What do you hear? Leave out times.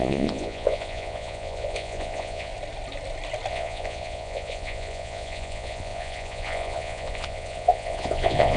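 Muffled underwater water noise picked up by a submerged camera.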